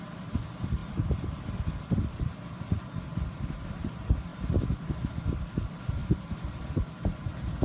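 Air from a window air conditioner blowing straight onto the microphone, making an irregular low rumble of thumping gusts, over the unit's faint steady hum.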